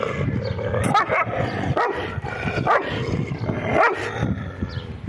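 A dog barking at a rival dog: a string of sharp barks about a second apart, fading near the end.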